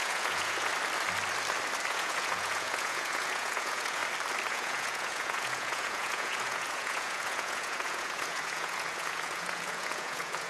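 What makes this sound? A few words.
applause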